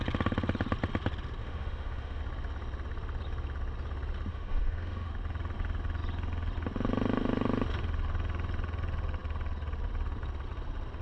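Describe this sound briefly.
ATV engine running steadily as the machine rides along a dirt track, its note swelling a few times as the throttle is opened.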